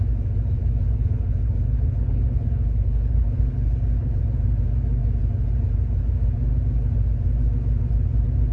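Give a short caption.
A car running at a steady speed: a constant low engine and road drone with no change in pitch or level.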